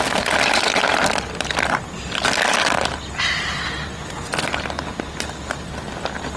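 Snails poured from a wicker basket into a pan of water: a dense clatter of shells knocking together and dropping in, in two spells, the second and loudest about two and a half seconds in, then a few scattered clicks.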